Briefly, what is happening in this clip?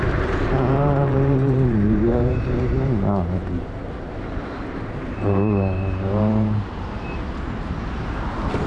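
Riding a Dualtron Thunder electric scooter: wind buffeting the helmet-mounted microphone and tyre rumble over the path, with the motors' whine gliding up in pitch several times as it accelerates.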